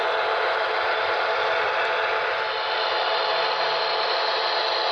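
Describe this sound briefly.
HO scale Broadway Limited GG1 electric locomotive model running on its track, its onboard sound system playing a steady electric-locomotive whir and hiss with a few steady humming tones.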